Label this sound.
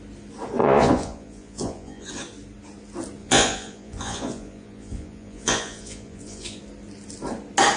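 spoon and bowl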